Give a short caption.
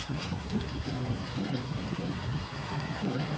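Wind buffeting a camcorder microphone outdoors: an uneven, gusting low rumble that swells and drops, over a thin steady high whine.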